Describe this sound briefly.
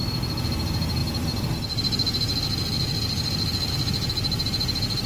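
Helicopter cabin noise in flight: a steady low engine and rotor drone with a thin high turbine whine that flutters rapidly.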